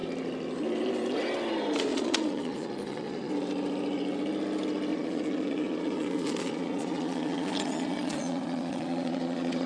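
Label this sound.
RC sound module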